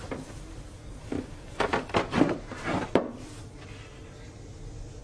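Lid of a wooden storage compartment under a sofa seat being lifted open: a couple of single knocks, then a burst of clattering knocks in the middle.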